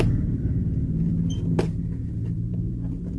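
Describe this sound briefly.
Irregular small sharp clicks and ticks as a steel pick digs and flicks old welt stitch threads out of a shoe's insole.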